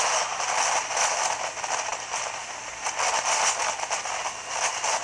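Strong wind buffeting the microphone: a loud, continuous rushing noise that swells and dips in gusts.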